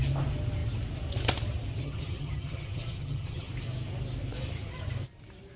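Rustling on dry leaf litter with two sharp slaps, one just after the start and one about a second in, over a thin steady high whine; the sound drops away abruptly near the end.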